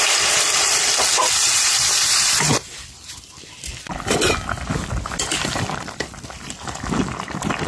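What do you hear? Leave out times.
Pork and radish frying in a metal wok, sizzling loudly, with a metal spatula scraping and clinking against the pan.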